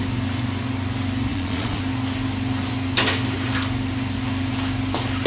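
A steady low hum with a few faint clicks and rustles, a small cluster of them near the end.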